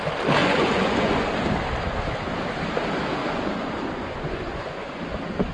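Shallow sea water washing and sloshing among shoreline rocks, with wind on the microphone; the wash swells about half a second in, then slowly eases. A single light knock near the end.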